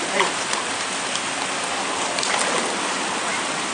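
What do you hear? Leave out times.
Steady hiss of water.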